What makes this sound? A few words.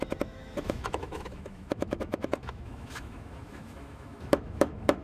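hammer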